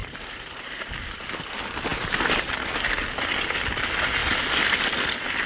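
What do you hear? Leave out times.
Mountain bike riding over a rough stony track: a steady hiss of tyres on gravel with many small rattles and knocks from the bike over the bumps, over a low rumble.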